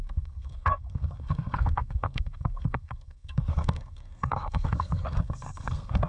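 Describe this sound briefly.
Water sloshing against a small kayak's hull over a low rumble, with many sharp knocks and clicks from handling on the boat while a fish is brought aboard.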